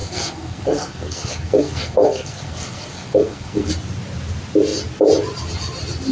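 Marker pen writing on a whiteboard: faint, short strokes and squeaks, a dozen or so, as letters are drawn.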